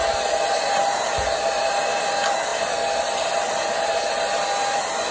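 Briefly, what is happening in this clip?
Handheld hair dryer with a pick-comb attachment blowing steadily: an even rush of air with a constant whine from its motor. A few soft low bumps come through as it is worked through the hair.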